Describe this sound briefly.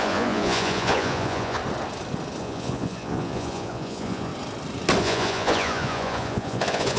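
Light military helicopter flying low.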